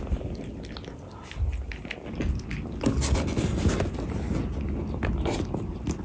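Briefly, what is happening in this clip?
A kitten eating from an aluminium foil tray: faint, irregular chewing and clicking.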